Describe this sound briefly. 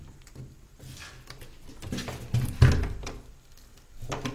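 Irregular footsteps and dull thumps of someone moving through a small room and handling an old wooden door.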